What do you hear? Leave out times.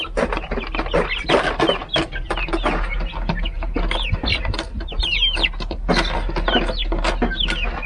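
A flock of young Rhode Island Red chickens clucking and peeping while they feed, with many short taps from their beaks pecking at the feeder and the ground.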